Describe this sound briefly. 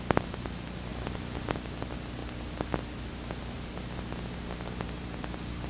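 Steady hiss and low electrical hum from a dubbed videotape, with scattered faint clicks and crackles. No other sound stands out.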